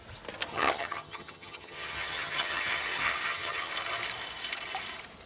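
Fixed-spool fishing reel being cranked for about three seconds, its rotor rattling steadily as line is wound in. A short knock about half a second in.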